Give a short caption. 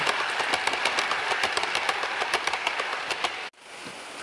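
Hornby LNER W1 'Hush Hush' model steam locomotive running on OO gauge track and hauling Pullman coaches: the whirr of its electric motor and gears over a dense clatter of wheels on rail.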